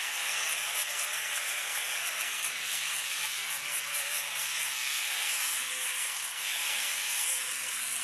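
Electric angle grinder with a sanding disc sanding pine wood, a steady abrasive hiss over the motor's hum, easing off briefly twice in the second half.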